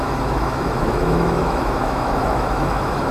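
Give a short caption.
Outdoor car park noise picked up by a dashcam microphone inside a parked car: a steady rush of distant traffic with a car driving slowly past.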